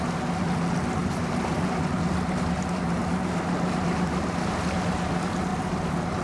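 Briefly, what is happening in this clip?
Boat's outboard motor running underway over a steady rush of water.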